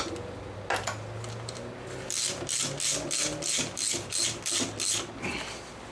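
Hand socket ratchet wrench clicking as it is worked: a few scattered clicks, then a steady run of about ten clicks, three or four a second, from about two seconds in.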